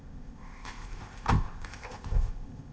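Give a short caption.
Hands opening and handling small cardboard trading-card boxes and their contents: a string of irregular clicks, taps and short scrapes of cardboard and card.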